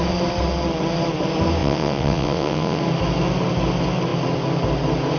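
Blade 350 QX3 quadcopter's electric motors and propellers whirring steadily in flight, heard from its onboard camera.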